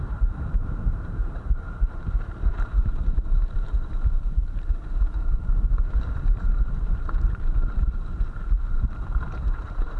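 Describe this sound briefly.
Mountain bike riding over gravel and grass as heard by a camera mounted on the bike or rider: a loud, fluttering low rumble of wind buffeting and rolling vibration on the microphone, with a steady thin high tone underneath.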